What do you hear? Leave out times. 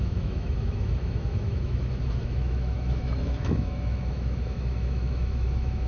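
City bus driving, heard from inside the cabin: steady engine and road rumble, with a faint whine that comes and goes and a few brief clicks and rattles.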